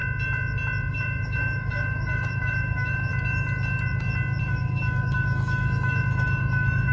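Railroad grade-crossing warning bell ringing with rapid, evenly spaced strokes as the crossing is activated and its gates come down, over a steady low rumble that grows slowly louder.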